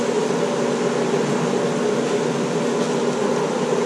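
A 410 cu in stroker small-block Chevy V8 on Holley Sniper EFI idling steadily, during its first start-up after the engine build.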